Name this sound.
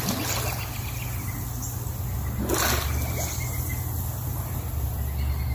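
pool water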